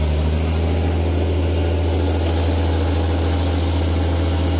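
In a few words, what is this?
engine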